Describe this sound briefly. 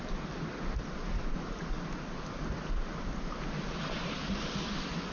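Steady rushing of running water, with a few soft low thumps.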